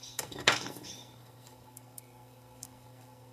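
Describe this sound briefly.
Squeaking and crackling as a small circuit board is pulled free of a lithium-ion battery pack held on with double-sided tape.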